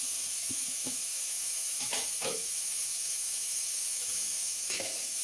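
Shredded cabbage sizzling in hot oil in a wide metal pan with a steady hiss, while a steel spatula stirs it, with a few sharp scrapes and knocks against the pan.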